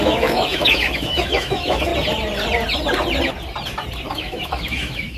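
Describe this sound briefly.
A flock of young chickens clucking and cheeping together in a dense, overlapping chorus of short calls.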